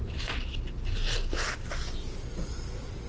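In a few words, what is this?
breathing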